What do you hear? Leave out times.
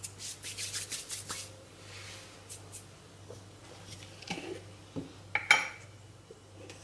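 Kitchen dishes and utensils being handled on a countertop.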